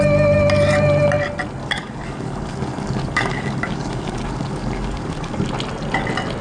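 A metal spoon scrapes liver spread out of a tin can into a pot of simmering beef stew. A few sharp clinks of metal on metal sound over the steady sizzle and bubble of the stew.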